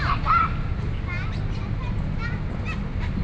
YiJiang Park, Taipei City - Kids game noise
Kids game noise, Sitting in the park, Traffic Sound, Birds sound
Please turn up the volume a little.
Binaural recordings, Zoom 4n+ Soundman OKM II
Taipei City, Taiwan, 17 February 2014